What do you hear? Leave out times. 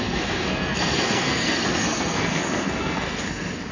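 Freight train's tank cars, covered hoppers and autorack cars rolling past on a curve: a steady rumble and clatter of steel wheels on rail.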